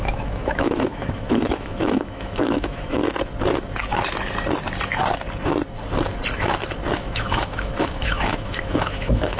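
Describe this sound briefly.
Ice cubes bitten and chewed close to the microphone: a dense run of sharp cracks and crunches.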